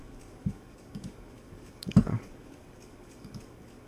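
A few light, scattered clicks of a computer mouse, with a quick cluster of clicks about two seconds in.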